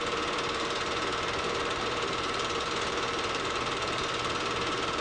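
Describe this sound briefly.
8mm film projector running, a rapid, even mechanical clatter from the film transport with a steady whine under it.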